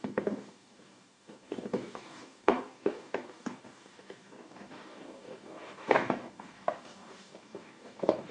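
Handling noise from an iPad Air 2 cardboard retail box: scattered taps, rubs and knocks as hands turn it and set it against the table. Near the end comes the scrape of the snug lid starting to slide off its base.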